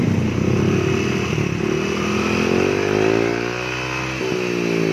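Yamaha Aerox 155 scooter's single-cylinder engine running through an aftermarket 'standard racing' exhaust, revved up and back down once about two seconds in, then settling to a steady idle. The exhaust note is one the owner finds pleasing and deep enough.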